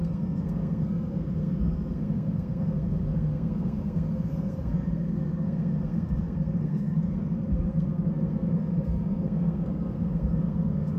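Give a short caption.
Steady low rumble and hum inside the cabin of an Airbus A320 on the ground after landing, from its engines and air-conditioning.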